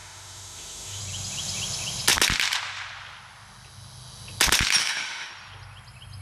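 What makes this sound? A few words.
rifle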